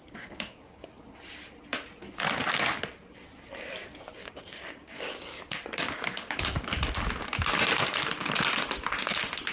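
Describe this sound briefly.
Plastic bag crinkling and rustling in irregular bursts with sharp clicks as a whole rotisserie chicken is handled and torn apart on it, with the wet tearing of the meat.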